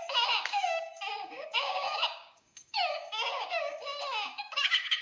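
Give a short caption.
Baby laughing hard in runs of high-pitched squealing giggles.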